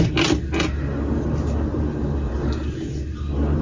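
A steady low mechanical drone, described as very noisy, with a few light clicks from handling craft materials in the first second.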